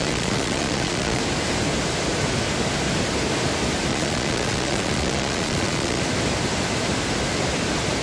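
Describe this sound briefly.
Small waterfall pouring through a stone weir and over rocks into a pool, a steady rush of water.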